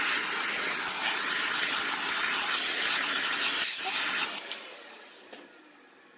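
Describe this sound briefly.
Vacuum cleaner running, sucking grit out of the nooks of a plastic RC spur gear and cush drive parts.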